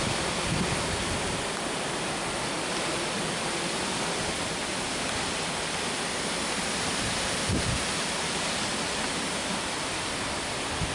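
Heavy thunderstorm downpour: a steady, even hiss of hard rain, with wind gusting against the microphone at the start and again about seven and a half seconds in.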